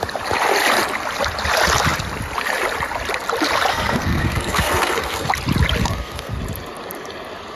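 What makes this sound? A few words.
water splashing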